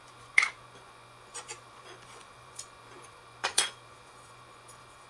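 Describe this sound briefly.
Scattered light clicks and clinks as a plastic bottle cap is twisted off and a metal measuring spoon taps and scrapes a glass bowl, scooping out aloe vera gel.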